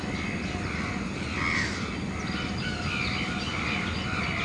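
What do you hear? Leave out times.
A dense, unbroken chorus of many short animal calls over a steady low hum of the surrounding city.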